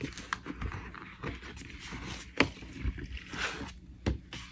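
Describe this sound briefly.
Paper inner sleeve of a vinyl LP rustling and crinkling as it is handled and the record is slid out, with small sharp clicks and scrapes; faint.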